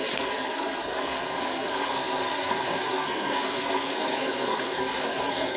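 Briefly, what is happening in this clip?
Cutex TC-38A knit tape cutter running: a steady mechanical whir with a thin, constant high whine as its rotary blade slits knitted fabric into tape that winds onto the roller.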